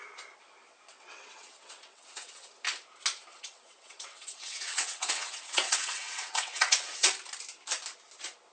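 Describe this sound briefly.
Packaging of a new iMac being handled and unwrapped: paper and plastic wrap crinkling and rustling, with scattered clicks and taps.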